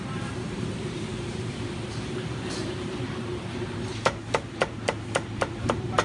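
Meat cleaver chopping roast pork on a thick round wooden chopping block: about eight quick, even chops, roughly four a second, in the second half, over a steady low hum.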